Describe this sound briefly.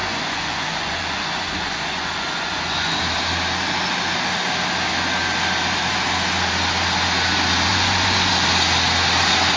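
Three coupled Class 153 diesel railcars pulling away past the platform under power, their underfloor Cummins diesel engines running with a steady low hum over wheel and rail noise.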